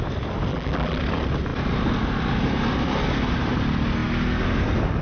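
Bajaj Pulsar NS200 single-cylinder motorcycle engine running under way, heard from the rider's seat, with heavy wind and road rumble over the microphone. A steady engine note comes through from about two seconds in.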